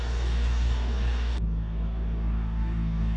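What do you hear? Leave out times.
Tractor engine running steadily.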